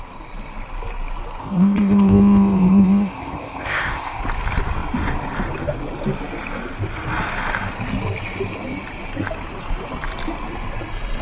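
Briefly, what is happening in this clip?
Underwater ambience heard through a camera's dive housing: a constant low rumble of water with irregular gurgling bursts of scuba exhaust bubbles.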